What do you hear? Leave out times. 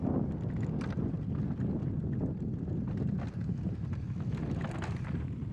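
Wind buffeting a helmet camera's microphone as a mountain bike descends fast over loose, rocky trail, with the tyres crunching over gravel and stones and the bike clattering in frequent irregular knocks.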